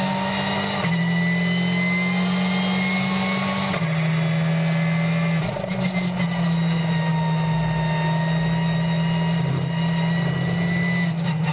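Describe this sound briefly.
Race car engine heard from inside the cockpit, running hard through a lap: the engine note climbs under acceleration and drops in steps with gear changes several times.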